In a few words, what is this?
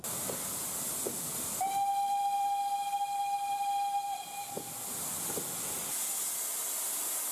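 steam whistle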